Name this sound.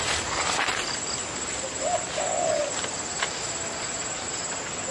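dove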